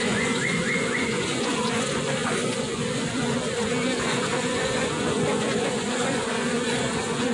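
Steady humming of a honeybee colony in an opened nuc box, many bees buzzing together over the frames.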